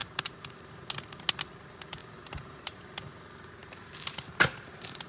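Wood fire crackling in a metal fire pit: irregular sharp snaps and pops, several a second, the loudest about four and a half seconds in.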